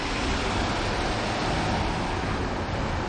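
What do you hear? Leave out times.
Road traffic beside a moving bicycle: motor vehicles running and going past, with a steady rush of tyre and road noise that swells as they pass.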